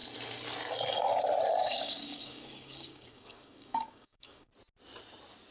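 Milk poured from a jug into a glass blender jar over chopped persimmon and sugar: a faint liquid pour lasting about two and a half seconds, then one light click.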